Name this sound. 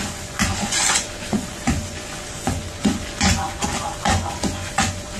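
cooking utensils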